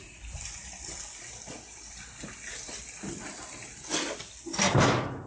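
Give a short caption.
Steaks sizzling on foil on a gas grill, a steady hiss with scattered handling knocks.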